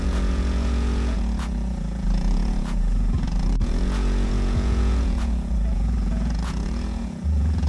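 Briggs & Stratton LO206 single-cylinder four-stroke kart engine running on a dyno during break-in, its speed swaying gently up and down. It gets louder about two seconds in and again near the end. A faint tick repeats roughly every second and a quarter.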